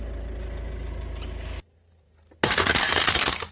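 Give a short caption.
The glass cover and plastic case of a quartz wall clock shattering under a car tyre.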